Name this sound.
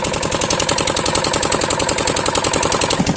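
diesel engine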